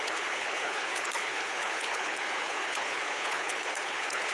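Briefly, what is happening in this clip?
Steady rushing of a river, an even, unbroken flow of water noise, with scattered faint high ticks above it.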